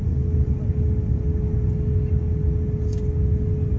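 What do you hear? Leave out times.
Airbus A350-900 cabin noise at a window seat over the wing.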